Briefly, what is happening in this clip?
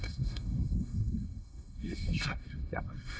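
A man blowing hard through a small home-made nozzle to test whether it is clogged.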